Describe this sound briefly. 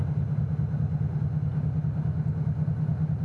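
Diesel engine of a 2TE10U locomotive, a two-stroke opposed-piston 10D100, running steadily with a low, rapid pulsing drone.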